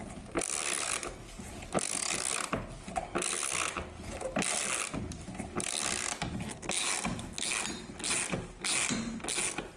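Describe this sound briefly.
Hand socket ratchet clicking in repeated strokes as bolts are driven through a TV wall mount's wall plate into the wall, with short pauses between runs.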